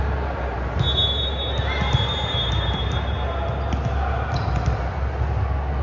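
Volleyball being hit and bounced on a gym court, with sharp knocks at irregular moments. A high whistle-like tone holds for about two and a half seconds starting a second in.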